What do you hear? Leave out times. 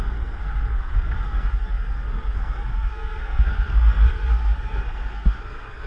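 Wind rushing over the camera's microphone in flight under a paraglider.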